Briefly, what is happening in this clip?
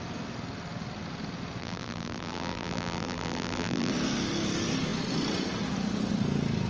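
Street ambience.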